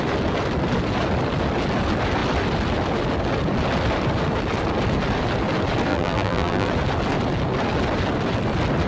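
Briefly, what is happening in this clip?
Moving air-conditioned passenger train heard from an open coach door: a steady running rumble and rush with wind on the microphone.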